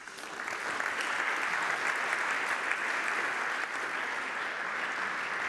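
Audience applauding, swelling over the first second, then steady, easing off slightly near the end.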